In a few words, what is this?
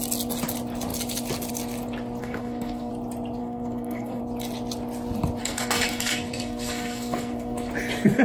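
handling noise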